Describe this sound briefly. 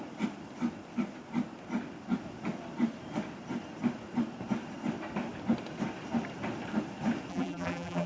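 WD Austerity 0-6-0 saddle tank steam locomotive pulling away with a goods train.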